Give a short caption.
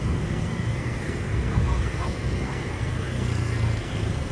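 Busy street traffic, mostly motorbikes with some cars: a steady rumble of engines and road noise, with snatches of people's voices now and then.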